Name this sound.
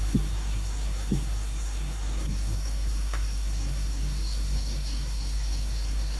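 footsteps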